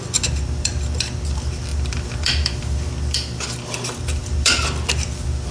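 Scattered small metallic clicks and clinks of hand and tool working at a rusted steel C-clip on an old Sears contractor table saw's arbor housing, with sharper clicks about two and a half, three and a half and nearly five seconds in.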